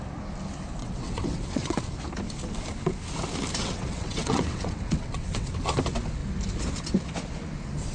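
Gloved hands rummaging through a box of curbside junk: scattered knocks, clicks and rustles as wood and plastic pieces are shifted, over a steady low rumble.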